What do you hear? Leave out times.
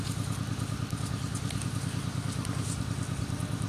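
A small engine running steadily at idle: an unchanging low hum with a fast, even pulse, and a few faint ticks above it.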